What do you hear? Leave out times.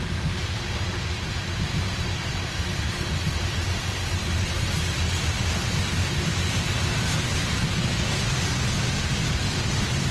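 Loaded coal hopper cars rolling past at a steady speed: a continuous low rumble of steel wheels on rail.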